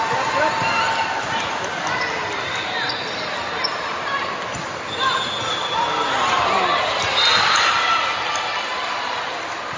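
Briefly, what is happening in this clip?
Volleyball being played in a large echoing gym: the ball struck and bouncing, sneakers squeaking on the hardwood court, and players and spectators calling out.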